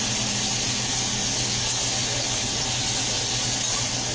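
Food sizzling on a hot teppanyaki griddle, a steady hiss over a steady low hum, with a single sharp click about four seconds in.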